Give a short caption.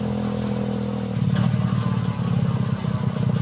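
Suzuki Satria FU 150cc single-cylinder four-stroke motorcycle engine running in a homemade buggy. It runs at a steady note.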